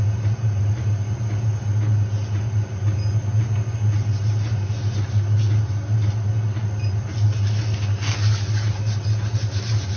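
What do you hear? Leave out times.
Steady low hum of a powered-on Elegoo Neptune 4 Pro 3D printer sitting idle with its cooling fans running.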